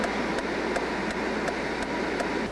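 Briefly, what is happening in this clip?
Steady trickle of water from a stone sculpture fountain into its shallow basin.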